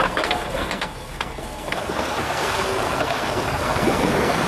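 A few sharp clicks or knocks, then a steady rushing of sea and wind aboard a large sailing ship.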